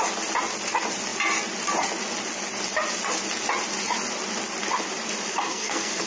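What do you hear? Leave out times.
Chopped onions and sweet corn kernels sizzling in oil in a kadai while a spatula stirs them, scraping against the pan in short irregular strokes over a steady hiss of frying.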